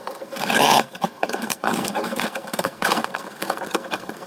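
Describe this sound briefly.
A box cutter slicing the packing tape on a cardboard box and the cardboard flaps being pried open: an irregular run of scrapes, rips and sharp clicks.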